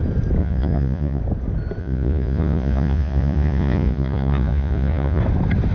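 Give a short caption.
Airflow buffeting an action camera's microphone in paraglider flight, a steady loud rumble with gusty swells.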